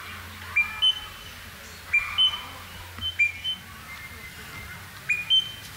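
Crimson rosella giving its whistled contact call: a short clear note followed by a higher one, repeated about five times at irregular intervals of one to two seconds.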